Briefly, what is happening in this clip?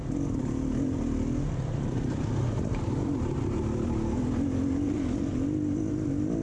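Dirt bike engine running under a rider on a trail, the revs climbing and dropping again and again with throttle and gear changes.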